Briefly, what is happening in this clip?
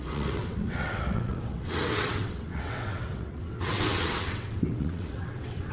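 A man's heavy, forceful breathing through effort.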